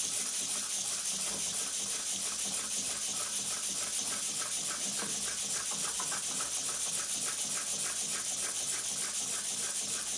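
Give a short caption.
A few knocks as the boiler's steam valve is opened.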